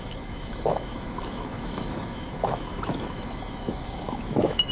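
A person drinking water from a cup in a few soft swallows, about two seconds apart. Near the end comes a sharp clink of the cup.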